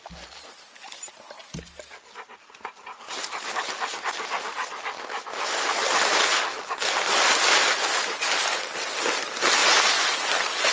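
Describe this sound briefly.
A nylon tarp rustling and crinkling loudly as it is pulled from its stuff sack and unfolded.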